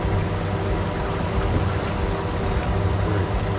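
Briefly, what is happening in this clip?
Bow-mounted electric trolling motor on a bass boat running steadily: a low hum with a thin whine over it that holds the boat in position.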